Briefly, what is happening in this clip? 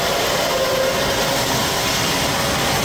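Steady, loud industrial noise of a pipe fabrication shop floor, with pipe welding going on close by. It is an even roar across the range.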